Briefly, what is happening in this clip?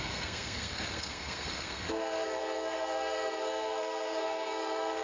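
Diesel locomotive approaching and sounding its air horn in a series of long and short blasts over the low rumble of the train.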